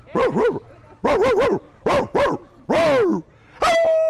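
A man imitating a dog barking, 'roof roof', in short runs of two or three barks, with laughter near the end.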